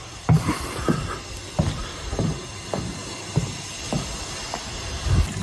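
Footsteps at a steady walking pace, about nine short knocks evenly spaced under two a second.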